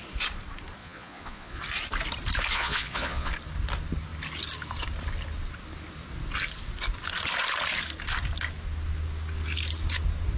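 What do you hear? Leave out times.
Hands squeezing a lime and rubbing chunks of raw meat in lime juice and water in a metal bowl.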